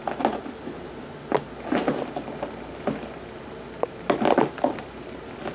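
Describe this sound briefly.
Cat moving about on the back of a fabric chair: quiet scattered taps and rustles.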